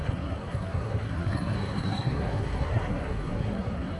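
Street ambience: a steady low rumble of traffic, with a faint high squeal or chirp about two seconds in.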